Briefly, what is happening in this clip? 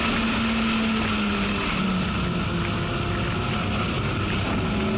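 Honda S2000 AP2's 2.2-litre inline-four heard from inside the cabin under hard track driving.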